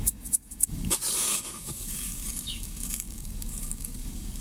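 Hand scooping granular potassium nitrate in a plastic bowl: a few sharp clicks, then a short gritty hiss of sliding crystals about a second in, over a steady low rumble.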